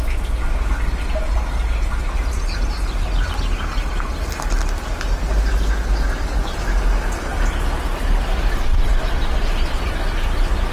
sonopoetic path, Maribor, Slovenia - walking poem
stream, spoken words, birds, steps